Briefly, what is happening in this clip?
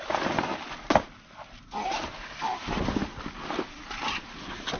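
Heavy canvas floor sheet being pulled, lifted and gathered up, an irregular rustling and scraping in repeated bursts.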